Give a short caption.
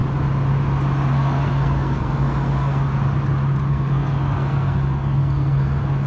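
Steady low mechanical hum over a faint wash of background noise, with a few faint ticks.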